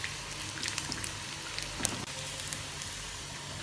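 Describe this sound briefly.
Chicken spring roll deep-frying in hot oil.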